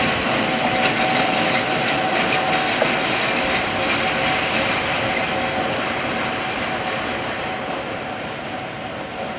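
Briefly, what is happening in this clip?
JR Freight EF210 electric locomotive, hauling an unpowered DE10 diesel, passing with a steady whine and the running of its wheels on the rails.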